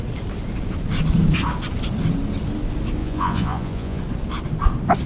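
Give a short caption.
Chihuahua puppies playing.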